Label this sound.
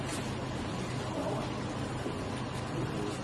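room tone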